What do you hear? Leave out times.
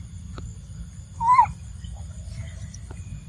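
A baby macaque calling: about five short squeaky calls, each bending in pitch.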